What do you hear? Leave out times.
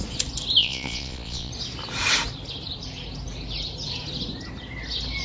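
Birds chirping.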